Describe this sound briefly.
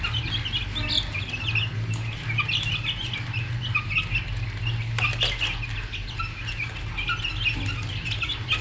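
Many birds chirping in a dense, unbroken chatter over a steady low hum.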